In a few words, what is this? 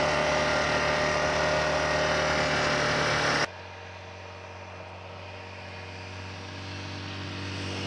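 ATV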